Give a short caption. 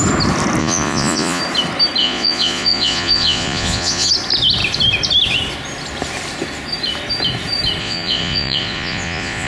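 Small birds chirping and calling in the trees, many short high calls throughout.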